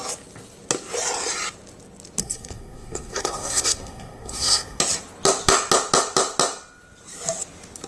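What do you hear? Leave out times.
Slotted metal spoon stirring thick mashed potatoes in a stainless steel pot.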